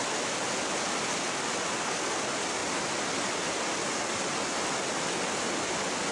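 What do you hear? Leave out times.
Rushing mountain river: a loud, steady rush of fast water tumbling over rocks.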